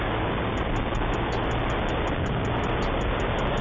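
Motorcycle riding at speed: a steady rush of wind and road noise over the microphone with the bike's engine running underneath, holding even throughout.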